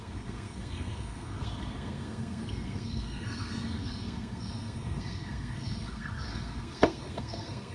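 A small bird chirping over and over, about two short high chirps a second, over a steady low background rumble. A single sharp click about seven seconds in.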